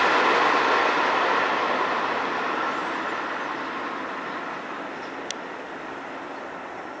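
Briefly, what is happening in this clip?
Electric commuter train passing by.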